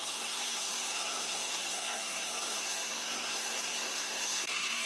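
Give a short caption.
Band saw running with a steady motor hum as its blade cuts a curve through a thick pine board.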